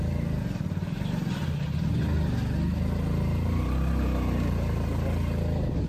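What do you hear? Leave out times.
Small commuter motorcycle engine running steadily while being ridden.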